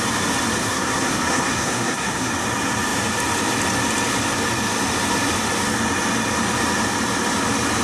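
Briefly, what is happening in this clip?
Riello oil burner running with its cover off, its blower and fuel pump making a steady, loud mechanical hum. The fuel line has just been bled of air.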